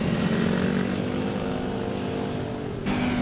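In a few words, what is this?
motorcycle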